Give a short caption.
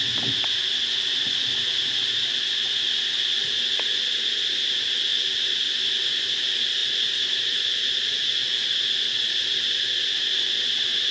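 A steady insect chorus: a continuous high-pitched drone that never lets up.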